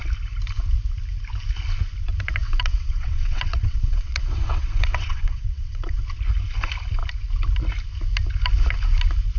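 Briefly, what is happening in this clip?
Shallow muddy water splashing and sloshing as a person wades through it, with scattered small splashes and a steady low rumble underneath.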